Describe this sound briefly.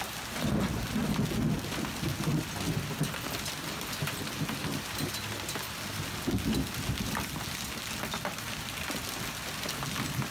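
Small hailstones and heavy rain pelting a paved driveway: a dense, steady hiss dotted with many sharp little ticks of hail impacts.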